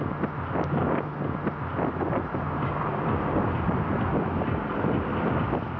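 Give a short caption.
A car engine running under steady road and wind noise, heard from inside a moving car at highway speed. The engine note drifts slowly up and down, with wind buffeting on the microphone and occasional short knocks.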